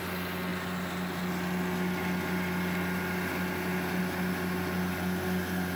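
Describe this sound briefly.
Walker MD mower's Kubota D722 three-cylinder diesel running steadily while its front rotary broom sweeps the asphalt.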